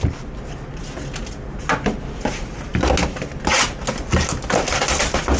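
Cardboard trading-card hobby box (2019 Panini Contenders football) being handled and slid across a tabletop mat, giving a run of irregular cardboard rustles, scrapes and knocks starting about one and a half seconds in.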